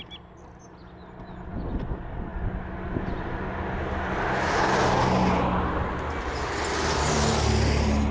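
Two cars driving past close by on a tarmac road, one after the other: tyre and engine noise swells to a peak about halfway through, eases, then swells again for the second car a couple of seconds later, with a low engine hum. A few bird chirps right at the start.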